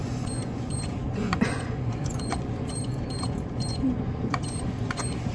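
Steady low hum of a store checkout area, with a scatter of faint short clicks and tiny high blips at irregular intervals.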